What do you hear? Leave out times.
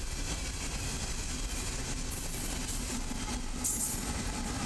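Freight train's coal hopper cars rolling past at speed: a steady, loud rumble of steel wheels on the rails.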